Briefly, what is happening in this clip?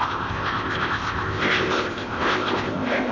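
Blue Angels F/A-18 Hornet jets flying overhead, loud continuous jet engine noise.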